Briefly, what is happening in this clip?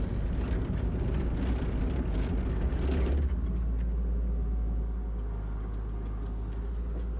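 Compact excavator's diesel engine running loud and steady, heard from inside the cab as the machine digs.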